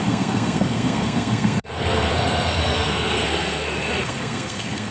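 Passenger train running, heard from an open coach doorway: rumble and rushing wind. After a cut about two seconds in comes a steadier train sound with a thin high whine, which stops a little before the end while the rest slowly fades.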